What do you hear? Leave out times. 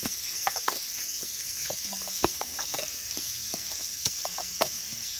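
A steady high chorus of cicadas singing.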